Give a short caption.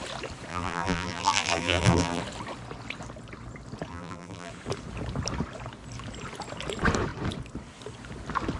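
Paddling an inflatable Challenger K1 kayak.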